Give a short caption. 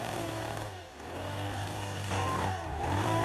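Petrol hedge trimmer's small engine revving up and down again and again as the blades cut through a cypress hedge.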